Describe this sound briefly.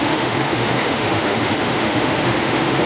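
Mountain stream rushing steadily over small rock cascades.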